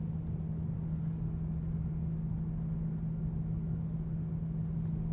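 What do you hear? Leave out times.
Jet airliner's engines running at steady low power as it taxis, heard inside the passenger cabin: a constant hum with one steady low tone over a rumble.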